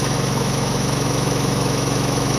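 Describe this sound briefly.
Single-cylinder Briggs & Stratton lawn mower engine starting on a pull of its newly replaced recoil starter rope.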